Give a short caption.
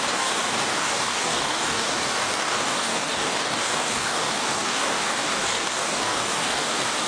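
Water pouring over a small waterfall in a shallow stream: a loud, steady rush of falling water that does not change.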